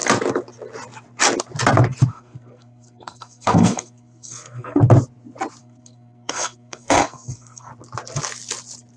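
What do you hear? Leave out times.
Hands opening a 2013-14 Panini Select hockey card box: rustling and tearing of the cardboard and its wrapping, with many sharp taps and knocks as the box and the card packs are handled and set down. A faint low steady hum lies underneath.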